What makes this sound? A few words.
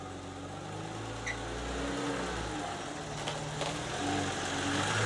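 car engine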